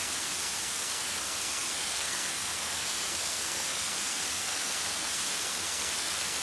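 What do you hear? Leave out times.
Waterfall pouring over stepped rock ledges.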